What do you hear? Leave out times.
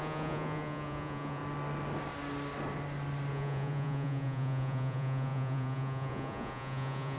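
RC airplane's motor and propeller heard from the onboard camera in flight: a steady pitched drone that shifts with throttle.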